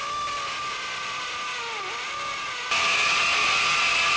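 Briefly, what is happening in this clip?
Flex 24V brushless hammer drill in hammer mode, drilling into masonry with a masonry bit.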